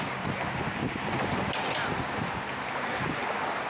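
Steady road traffic passing close by, a continuous wash of engine hum and tyre noise, with a brief sharper hiss a little before the middle.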